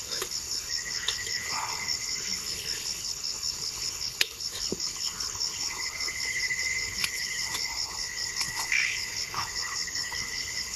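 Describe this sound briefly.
Night chorus of crickets and other insects: a steady, fast-pulsing high trill.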